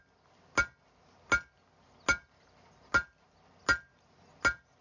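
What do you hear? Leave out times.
Hand hammer striking a glowing billet of meteorite iron and high-carbon steel layers on an anvil.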